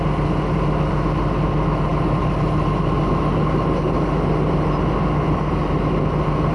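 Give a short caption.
Diesel locomotive engines running steadily.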